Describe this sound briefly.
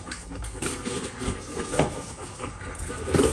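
A dog panting up close, with a few light clicks and knocks.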